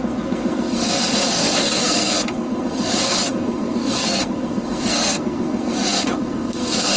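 Car radio hissing with FM static in short bursts as its buttons are pressed and it tunes without finding a station: a longer burst about a second in, then shorter ones about once a second and a longer one near the end. A steady low hum runs underneath.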